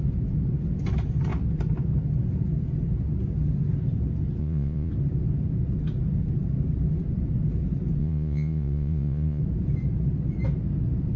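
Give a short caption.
Steady low rumble of cabin noise inside an Airbus A380-800 climbing out after takeoff: engine and airflow noise.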